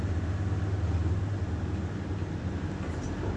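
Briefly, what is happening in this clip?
Steady low drone of shipyard machinery.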